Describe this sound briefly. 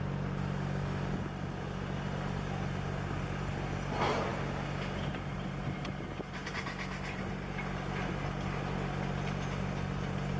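Steady low engine drone under a haze of outdoor noise.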